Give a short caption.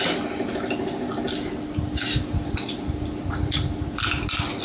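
Close-up crunching and chewing of pani puri, the crisp fried shells breaking in the mouth with wet mouth noises.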